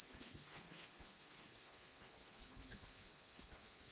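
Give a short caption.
A steady, loud, high-pitched drone of insects singing in the trees.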